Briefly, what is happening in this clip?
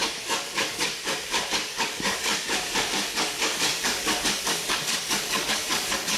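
Bulleid Battle of Britain class steam locomotive 34070 Manston, a three-cylinder Pacific, pulling away with a train.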